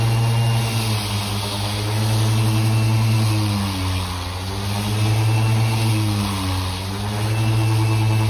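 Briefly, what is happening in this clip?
Electric random orbital sander running steadily as it sands old antifouling paint off a boat hull.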